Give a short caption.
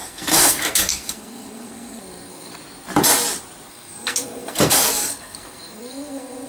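A cat hissing at a dog in four short, sharp bursts, with a low wavering growl between them.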